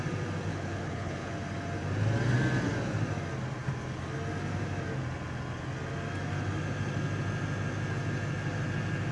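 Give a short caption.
Steady engine hum.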